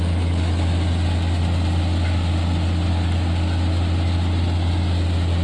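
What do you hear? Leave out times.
Balkar B-525 combine harvester running steadily while cutting wheat: a constant low engine drone with the whirr of the reel and threshing machinery, unchanging throughout.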